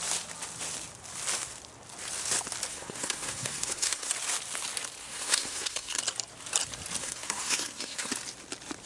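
Dry twigs and brush crackling and snapping, with rustling of dry leaves, as someone moves through the undergrowth. It comes as a dense, irregular run of small cracks and rustles.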